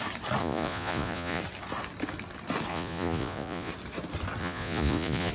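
Cardboard box being opened and handled: flaps unfolding and packaging rustling, with scattered irregular knocks and scrapes.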